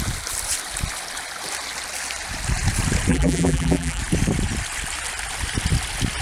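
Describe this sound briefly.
Shallow creek trickling and rippling over rocks, a steady rush of water.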